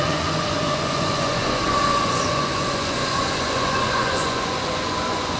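DT3-E metro train running, heard from the driver's cab: steady wheel-on-rail rumble under an electric whine whose pitch drifts slowly down as the train slows into a station.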